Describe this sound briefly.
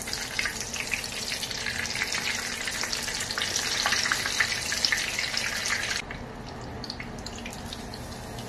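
Eggplant omelette frying in shallow oil, a dense sizzle full of small pops and crackles.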